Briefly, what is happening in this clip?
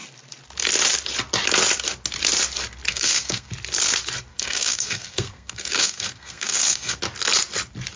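Hands poking, pressing and stretching a blob of light blue slime, making sticky wet pops and crackles one after another.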